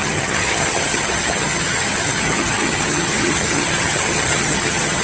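Shallow river water running over rapids, a steady rushing hiss.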